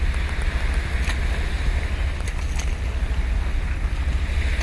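Wind buffeting the microphone in a steady, fluttering low rumble, over a soft hiss of small waves on the open sea.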